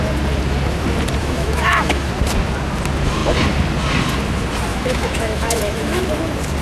20211013 PlGerhard Traffic Nature Humans Quiet
Urban Ambience Recording at Pl. Robert Gerhard, by Centre Civic Bon Pastor, Barcelona, October 2021. Using a Zoom H-1 Recorder.